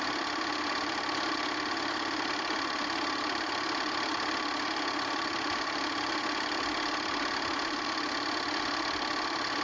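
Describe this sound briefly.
8mm film projector running: a steady, unchanging mechanical whir with no break or change.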